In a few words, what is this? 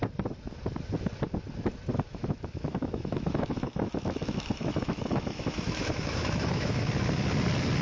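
airplane engine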